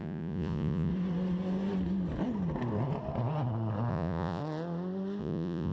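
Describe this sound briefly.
Rally car engine revving hard through a bend.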